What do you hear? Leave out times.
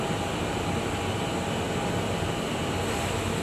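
CNC metal-spinning machine running, with a hand gas torch heating the spinning metal bottle blank: a loud, steady mechanical rush and hiss.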